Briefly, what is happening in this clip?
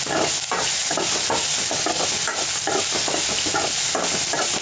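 Onions, peanuts and dried red chillies sizzling steadily in hot oil in a metal pan, with a spatula scraping and stirring through them in two spells.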